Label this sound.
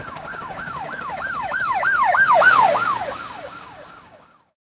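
siren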